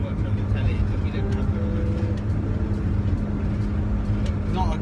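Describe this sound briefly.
Steady low drone of a van's engine and road noise heard inside the cabin while driving, with brief bits of voices over it.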